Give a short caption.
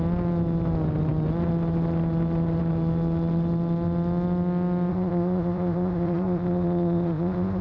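FPV drone's electric motors and propellers buzzing loudly, as picked up by its onboard camera.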